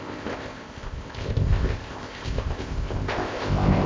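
Wind rumbling on the microphone over a steady wash of sea water.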